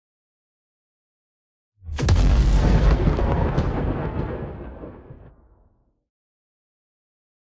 Sound effects > Natural elements and explosions
Custom explosion sound part 3 fate staynight 10172025
destruction, dynamite, large, cannon, slam, bassy, slappy, noise, artillery, slap, boom, tnt, kaboom, grenade, loud